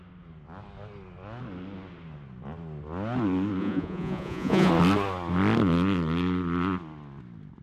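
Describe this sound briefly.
Kawasaki KX250 four-stroke motocross bike running on a dirt track.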